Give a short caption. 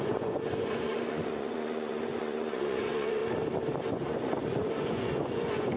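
A 4x4's engine idling steadily.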